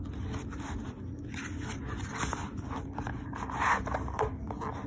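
Paper pages of a picture book being turned and pressed flat by hand, rustling and sliding, with a sharp tap about four seconds in.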